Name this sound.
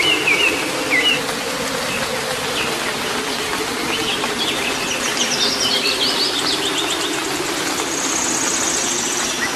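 rain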